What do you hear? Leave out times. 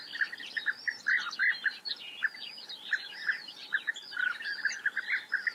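A colony of European bee-eaters calling together: a dense run of short, overlapping chirps.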